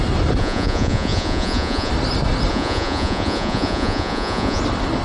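JR container freight train rolling past: a steady low rumble of the loaded container wagons on the rails. A faint, quick, high chirping repeats about three times a second through most of it.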